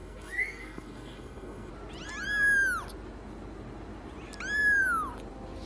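Kitten mewing three times, high-pitched calls that each rise and fall. The first is short, and the next two are longer and come about two seconds apart.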